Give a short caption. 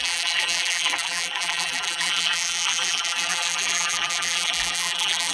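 OO gauge model freight train running past on garden track, a long rake of hopper wagons.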